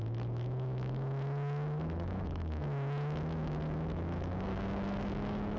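Loud car engine accelerating. Its pitch climbs, drops at a gear change about one and a half seconds in, then climbs again more slowly in the next gear.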